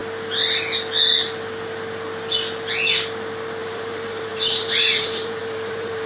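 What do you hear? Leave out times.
Birds giving high-pitched chirping calls in about five short bouts.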